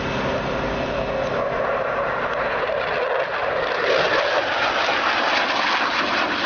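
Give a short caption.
Jet aircraft flying a display pass.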